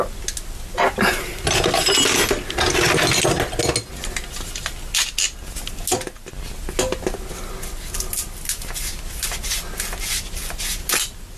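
Hand-handling noises from a plastic glue bottle whose nozzle is clogged and won't dispense: a busy stretch of scraping and rustling about two to four seconds in, then scattered sharp plastic clicks as the cap and tip are worked at.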